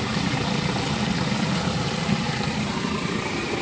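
Fish deep-frying in coconut oil in an iron kadai: a steady sizzle over a constant low rumble.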